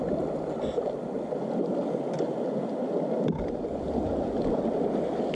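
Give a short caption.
Small waves lapping and gurgling against the hull of a bass boat, a steady watery wash with a few light knocks.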